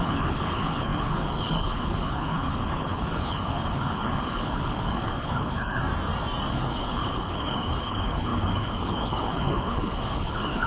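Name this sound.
birds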